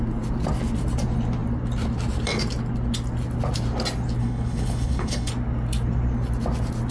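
Knife and fork clinking and scraping on plates while eating steak, a scatter of light clicks over a steady low hum.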